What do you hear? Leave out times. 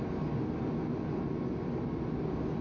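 Bombardier Q400's two Pratt & Whitney PW150A turboprop engines and six-bladed propellers heard from inside the cabin during the landing roll and slowdown.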